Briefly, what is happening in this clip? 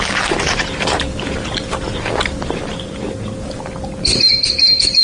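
Border collie puppy eating from a bowl: irregular crunching and chewing.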